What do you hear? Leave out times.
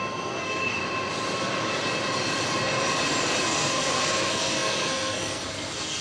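Indian Pacific passenger train hauled by two NR class diesel-electric locomotives, working up the grade as it passes.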